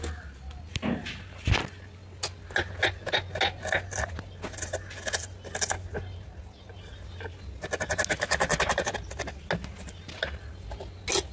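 Kitchen knife cutting on a wooden chopping board: a run of separate knocks about three or four a second, then a quick burst of rapid chopping, and one louder knock near the end.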